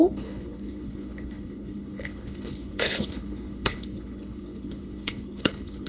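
Silicone mold being flexed and peeled away from a cured resin ashtray: faint handling noise with a few small clicks and one short rustling burst about three seconds in.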